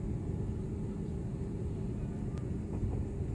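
Boeing 787-9 in flight, heard from a window seat over the wing: the engines and airflow make a steady, low rumble.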